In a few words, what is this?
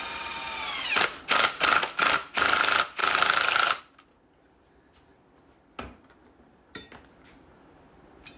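cordless drill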